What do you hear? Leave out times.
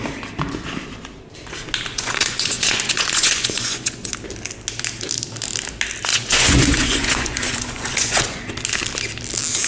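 Close-up eating sounds: small crunches and mouth clicks as pieces of chocolate are chewed.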